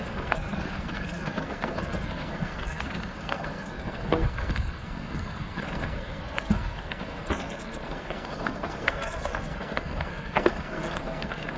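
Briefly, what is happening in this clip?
Bicycle ridden over a dirt trail: tyres crunching on the packed dirt and gravel and the bike rattling over bumps, with wind rumbling on the microphone.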